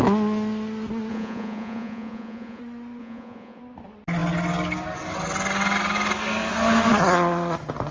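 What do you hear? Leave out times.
Rally cars at full speed on a tarmac special stage, heard in three separate passes. Each engine revs hard with pitch climbing and dropping at the gear changes, growing louder as the car approaches and falling away after it passes.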